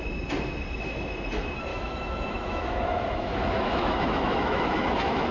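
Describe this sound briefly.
R160 New York subway trains running through an underground station at speed.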